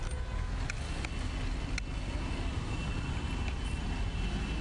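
Street traffic noise: a steady low rumble of passing road vehicles, with a few short clicks in the first two seconds and a thin high whine through the second half.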